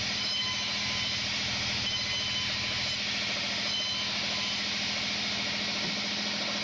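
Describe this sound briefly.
Sawmill band saw running steadily with a constant hum, its blade resawing kenanga wood boards fed along the fence.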